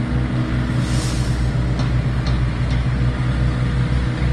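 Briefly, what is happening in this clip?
Heavy construction machine's engine running steadily at a dig site.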